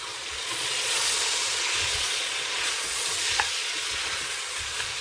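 Boiled chicken and lamb pieces sizzling as they sauté in hot oil and onion-spice masala in a steel pot, stirred with a wooden spatula that scrapes and knocks against the pot. The sizzle swells about half a second in and stays steady after.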